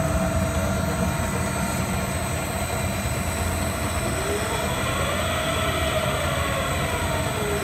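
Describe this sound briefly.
Vaculiq2000 vacuum fruit-processing line running under load while puréeing strawberries.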